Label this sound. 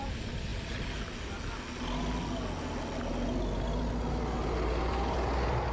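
diesel engine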